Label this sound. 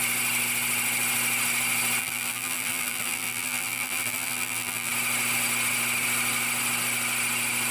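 milling machine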